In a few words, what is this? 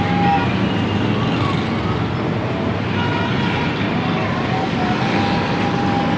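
background noise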